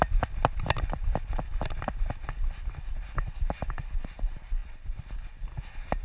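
A dog walking on pavement, picked up by a GoPro Hero 4 Black strapped to its back: a quick, uneven run of clicks and taps with its steps as the camera is jostled, over a steady low rumble.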